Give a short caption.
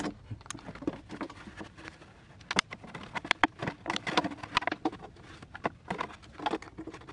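Large thin plastic bottle being cut with a utility knife and handled, its neck piece pushed into the body.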